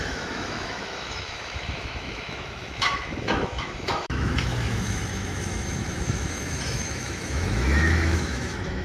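Construction-site noise with a few sharp knocks, then, after a cut, a wheel loader's diesel engine running steadily and growing louder about three-quarters of the way through as the machine works.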